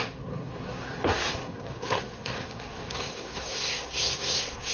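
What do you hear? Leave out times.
A few sharp clicks and knocks.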